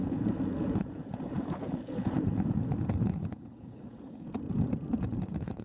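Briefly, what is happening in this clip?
Wind buffeting the microphone of a camera mounted on a moving road bicycle, mixed with road noise, a loud uneven low rush.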